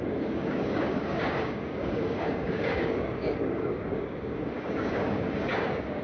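Punjab Mail passenger train rolling along the track on departure: a steady rumble of the coaches with a few sharper wheel clacks at irregular intervals.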